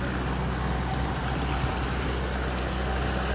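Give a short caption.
Outboard motor of a small boat running steadily under way, with the wash of water around the hull.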